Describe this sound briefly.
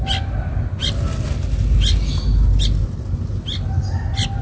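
Sooty-headed bulbul (kutilang) nestlings giving short, high begging chirps while being hand-fed crickets, about a dozen scattered calls.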